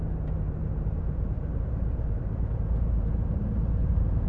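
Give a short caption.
Volvo FH 460 truck's 13-litre straight-six diesel running steadily on the road, with road noise.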